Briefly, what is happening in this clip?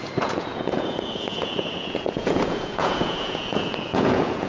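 Fireworks display: aerial shells going off one after another with bangs and crackling.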